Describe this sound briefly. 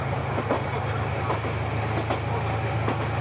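KiHa 40 diesel railcar running along the line: a steady diesel engine drone under the clickety-clack of the wheels over rail joints.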